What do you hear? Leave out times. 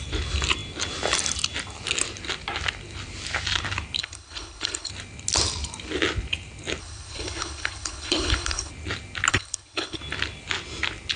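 Close-up biting and chewing of a hard, pale chalk-like chunk: irregular crisp crunches between quieter chewing.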